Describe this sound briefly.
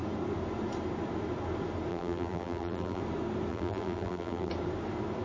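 Hoover Link X Care HLX C10DRGR condenser tumble dryer running mid-cycle on its Rapid 45 programme: a steady hum of the motor and turning drum, with a few faint clicks.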